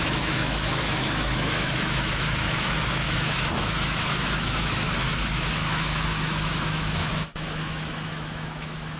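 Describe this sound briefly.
Water churning and splashing in a live-fish holding tank over the steady hum of its circulation pump.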